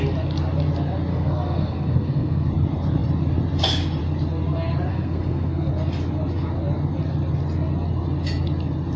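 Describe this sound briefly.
Steady low hum of a running electric fan, with a few short sharp crackles of a plastic sauce bag being handled.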